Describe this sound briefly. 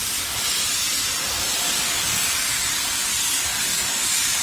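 Gravity-feed paint spray gun hissing steadily as compressed air sprays base coat.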